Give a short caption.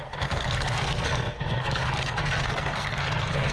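Stream water from a small rock waterfall pouring over a person and splashing directly onto the camera: a loud, dense rushing and spattering with a heavy low rumble where the water strikes the microphone.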